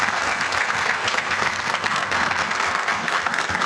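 Applause from many people clapping steadily without a break.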